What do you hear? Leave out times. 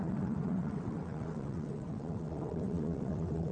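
Loud, steady low rumble with a droning hum that swells and fades several times; no sharp blasts stand out.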